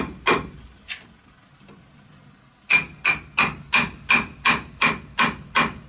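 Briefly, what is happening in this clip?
Wooden mallet striking a steel chisel to cut a mortise in a wooden board.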